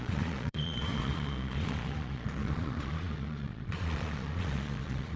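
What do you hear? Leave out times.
A basketball bouncing and the thuds of jumps landing on a hardwood gym floor, scattered over a steady rumble of room noise in a large hall.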